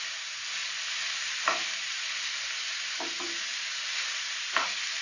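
Rice and vegetables frying in a pan while a spatula stirs them: a steady sizzling hiss, with three short knocks of the spatula against the pan about a second and a half apart.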